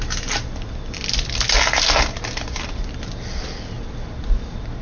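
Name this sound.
card pack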